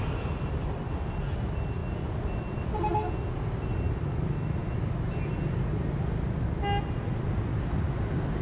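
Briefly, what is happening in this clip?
City street traffic: motorbikes and cars passing with a steady rumble, and a repeating high beep for most of the time.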